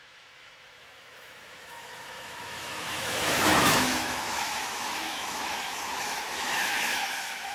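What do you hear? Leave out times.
Chiltern Railways locomotive-hauled train of Mk3 coaches passing through the station at speed.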